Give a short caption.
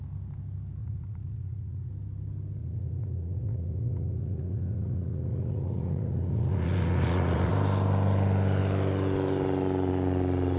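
Zenith STOL CH 750 light aircraft's engine and propeller running at takeoff power as the plane takes off and climbs past, growing louder.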